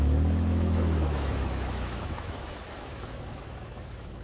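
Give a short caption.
A Jeep's engine revving as it drives through a deep, ice-covered water crossing, with water splashing.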